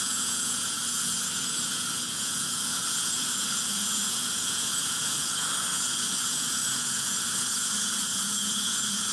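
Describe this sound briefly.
Ultrasonic dental scaler with a Scorpion i-CLiP PEEK plastic implant insert working on titanium implant abutments.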